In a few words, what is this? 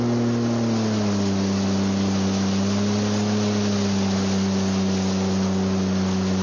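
outboard motor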